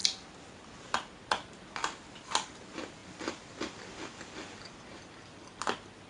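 Two Pocky biscuit sticks bitten off with a crisp snap, then eaten in a string of crunchy bites and chewing, about one crunch every half second, thinning out midway and picking up again near the end.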